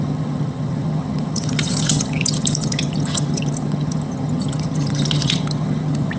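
Hot coffee poured into thick chocolate cake batter in a glass bowl: faint wet dripping and splattering, in two spells, over a steady low hum.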